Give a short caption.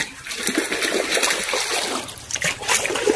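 Water splashing and trickling as a hooked snakehead thrashes at the surface near the boat.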